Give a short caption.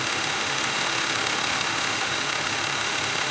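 International DT466 7.6-litre inline-six diesel engine of a 2002 International 4900 dump truck idling steadily.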